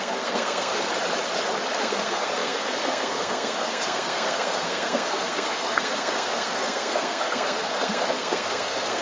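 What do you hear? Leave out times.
Stream water flowing steadily over stones.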